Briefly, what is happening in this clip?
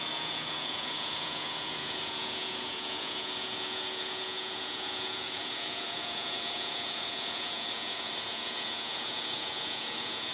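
LongDe D7-1200 electric tile cutter's motor running with a steady high whine as its blade cuts along through a floor tile.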